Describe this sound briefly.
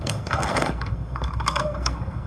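Hands rummaging in a plastic tool case.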